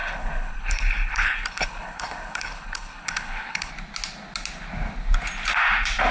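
Light, uneven mechanical clicks, two or three a second, from a newly fitted ASV aftermarket motorcycle lever being worked and handled. There is one louder knock about five and a half seconds in.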